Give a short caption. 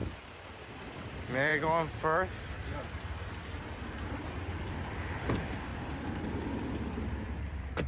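Getting into a Toyota minivan: street noise.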